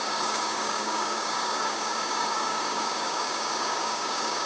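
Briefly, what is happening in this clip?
Electric blender running at one steady speed with a constant whine, puréeing zucchini and cream into a smooth soup.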